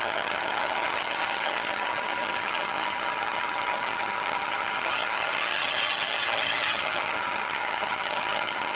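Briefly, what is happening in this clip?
Small electric-motor-driven wood lathe running steadily, with a hand-held turning tool scraping and cutting a spinning wooden spindle, a continuous rattling whir.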